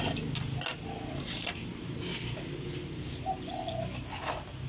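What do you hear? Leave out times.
Scattered small clicks and taps of multimeter test leads and alligator-clip leads being handled on a workbench, over a steady low hum.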